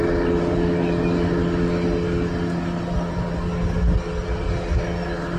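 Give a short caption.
Speedboat engine running steadily as the boat speeds away across the water.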